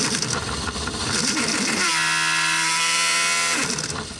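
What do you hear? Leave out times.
7x14 Chinese mini lathe running under its brushed motor, the spindle's worn bearings rattling loudly "like a bag of nails": the bearings are in bad need of replacement.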